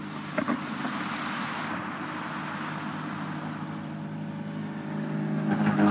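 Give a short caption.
Small single-engine propeller plane's engine running steadily as it moves through shallow water.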